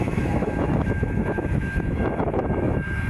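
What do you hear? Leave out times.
Adelaide Metro 4000 class electric train pulling away, its wheels rumbling on the rails under a steady high tone.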